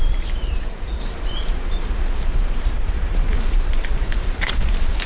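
A songbird repeating short, high chirps, about two or three a second, over a steady low rumble. A few sharp clicks sound near the end.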